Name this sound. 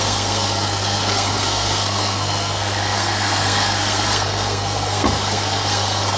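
hot air gun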